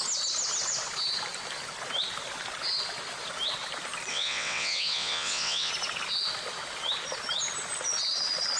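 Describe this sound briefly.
Songbirds chirping and trilling.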